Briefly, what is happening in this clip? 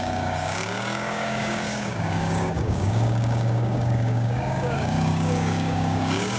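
Mud truck's engine labouring through a deep mud pit while dragging a tire.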